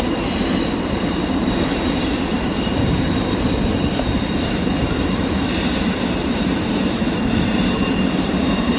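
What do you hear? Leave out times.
CSX intermodal freight cars rolling across a stone arch viaduct.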